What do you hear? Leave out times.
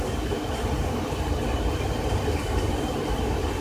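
A steady low rumble.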